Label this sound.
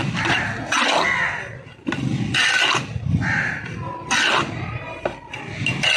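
trowel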